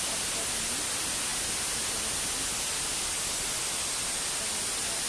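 Aluminium pressure cooker's weight valve venting steam on a gas stove: a loud, steady hiss with a thin high whistle. This is the cooker's whistle, the sign that it is at full pressure as the chana dal cooks.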